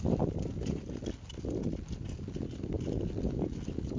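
Several horses walking on a gravel trail: an irregular run of hoofbeats clip-clopping and crunching on the stones.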